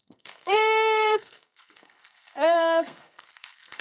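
A child humming two held notes, the first longer and higher than the second, with plastic packaging crinkling faintly between them.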